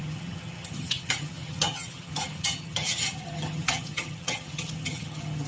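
Mustard seeds, urad dal, chana dal and dried red chillies sizzling in hot oil in a kadai while a spatula stirs them. The spatula scrapes and clicks against the pan about twice a second from about a second in.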